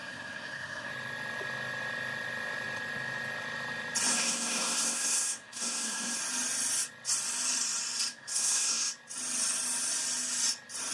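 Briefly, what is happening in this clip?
Wood lathe running with a steady whine.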